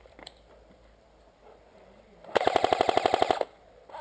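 Airsoft rifle firing on full auto: a burst of about a second, some fifteen shots a second, a little past halfway, and a second burst starting near the end.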